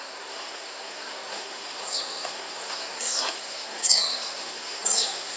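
Smooth-coated otters giving a series of high, sharply falling chirps, beginning about one and a half seconds in with the loudest about three and a half seconds in, over a steady outdoor hiss.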